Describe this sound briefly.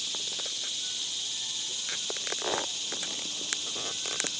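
Steady, high-pitched insect drone, crickets or similar, outdoors in the countryside.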